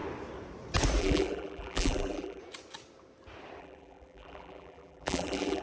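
Three gunshots: two about a second apart, then a third about three seconds later, each followed by a brief echo.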